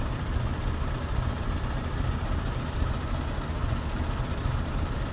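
Pakistan Railways GEU-40 diesel-electric locomotive idling while standing in the station, a steady low rumble.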